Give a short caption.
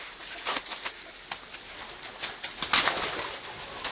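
Pigeons cooing, with a few sharp clicks.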